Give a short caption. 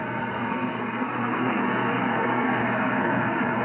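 Icom IC-7410 HF transceiver receiving on the 10-metre band in upper sideband: steady band noise and static through the receiver's narrow voice filter, with faint steady tones in the hiss.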